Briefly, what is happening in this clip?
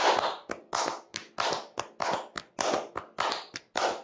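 Head-massage tapping.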